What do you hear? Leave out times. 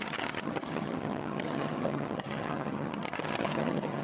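Aerial fireworks display: shells bursting one after another in quick succession, dense and continuous with no pause.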